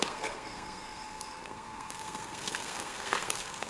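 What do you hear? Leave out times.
A metal shovel scraping and tossing ash and embers in a brick fire pit, in a few separate strokes.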